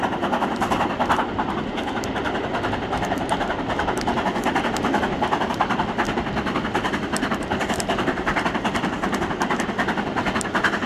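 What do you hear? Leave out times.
BR Standard Class 7 'Britannia' steam locomotive 70013 working hard with a train, its exhaust beats heard from an open carriage window with wind rushing over the microphone. Scattered sharp clicks are char thrown from the smokebox striking the camera.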